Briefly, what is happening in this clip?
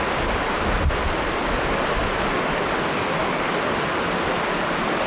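Steady noise of river water flowing, the Alzette heard from a bridge, with a few low thumps along the way.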